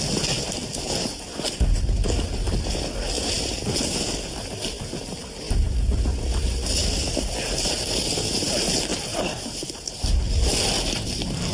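Footsteps through snow and brushing past bare branches and twigs, irregular crackles and rustles. Wind on the microphone comes and goes as a low rumble in long stretches.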